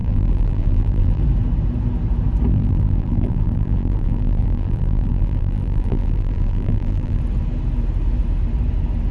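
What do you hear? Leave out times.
Car driving at highway speed: steady road and tyre rumble with a constant low hum.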